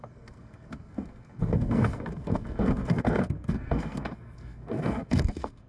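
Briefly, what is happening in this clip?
Rummaging through a cluttered storage compartment: spray cans, boxes and a plastic storage bin knocking, clattering and scraping as things are pulled out and moved around.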